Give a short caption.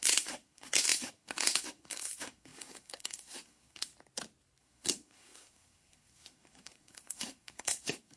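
Fluffy slime being stretched and squeezed by hand, its trapped air crackling and popping in spells of quick snaps with quiet pauses between.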